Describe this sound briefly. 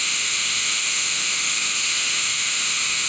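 Loud steady hiss of television static.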